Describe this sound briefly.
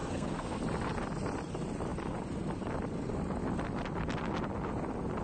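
Loud, steady wind buffeting the microphone on a moving vehicle, with engine and road noise underneath.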